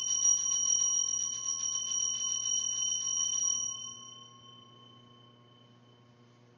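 Altar bell rung rapidly for about four seconds, marking the elevation of the chalice at the consecration, then its high ringing fades away.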